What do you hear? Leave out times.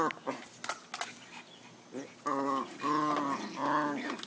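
Two dogs play-fighting, a Bugg puppy and a Boston terrier.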